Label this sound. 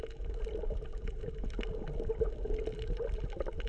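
water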